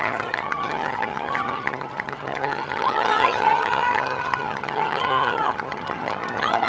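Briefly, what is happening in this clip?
Several voices of spectators and players calling out and talking over one another across an open field, with no one speaker clear.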